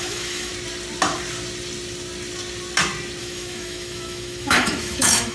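Seasoned meat frying gently in a pan on medium-low heat, with a utensil scraping and stirring it about five times, the loudest two strokes near the end.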